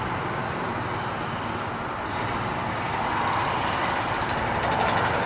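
Small single-cylinder Briggs & Stratton 190cc OHV engine on a Toro TimeMaster push mower running at a steady speed, growing slightly louder near the end.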